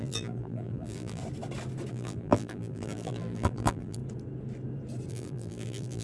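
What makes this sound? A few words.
cleaver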